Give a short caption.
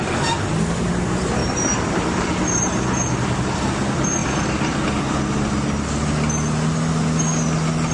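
Steady diesel-engine sound with a deep, even hum that briefly shifts pitch several times, as when revving, over a fainter whine from the Huina 1550 RC excavator's electric motors as its arm and grapple move.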